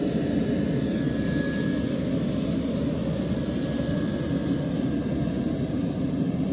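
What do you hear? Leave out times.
Pilatus PC-12's single Pratt & Whitney PT6A turboprop engine and propeller running steadily as the aircraft taxis past.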